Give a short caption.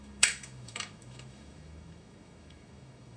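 Diagonal side cutters snipping the protruding ends off a pin header's metal pins, one pin per cut: four sharp snaps.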